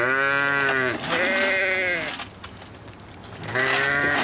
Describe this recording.
This is the sound of Brian Knowles's Rams when we went to feed them. You can hear Brian shaking the food for them, as sheep are generally pretty quiet in the winter time, but soon get noisy if they sense the possibility of food to hand! I am not completely certain that I have located this file correctly, but it's the best I can do with the maps and the memories I have of travelling around the Lake District last January. Brian and Jane Knowles live at High Borrow Farm in Selside, but their land from memory seemed to stretch in several directions, and a lot of it was right there on the main road.